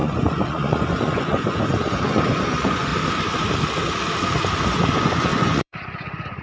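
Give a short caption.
Wind buffeting the microphone over a motor scooter's engine and tyre noise on a wet road while riding, with a steady whine above.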